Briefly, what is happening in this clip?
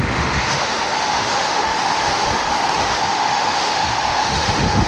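A 12-car JR Kyushu 783 series electric express train passing through the station at speed.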